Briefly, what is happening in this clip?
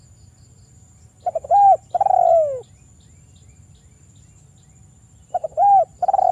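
Spotted dove cooing.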